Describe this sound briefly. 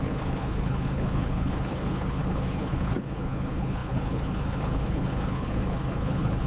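An engine running steadily at one constant speed, a continuous low droning hum with no change in pitch.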